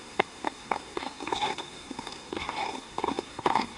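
Small metal spoon stirring damp seed inoculant in a clear plastic container: irregular small clicks and crunchy scrapes of the spoon against the plastic.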